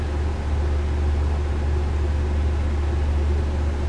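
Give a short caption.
Steady low hum with a faint even hiss, unchanging throughout, with no distinct events.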